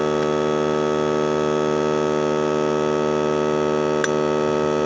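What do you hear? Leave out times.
Steady hum made of many steady tones, unchanging throughout, with a few short wavering sounds and a couple of sharp clicks over it.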